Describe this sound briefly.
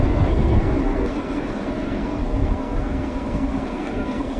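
Riding an electric mountain bike: wind buffeting the handlebar-mounted microphone and tyres rolling on the road, with a faint steady whine of the drive.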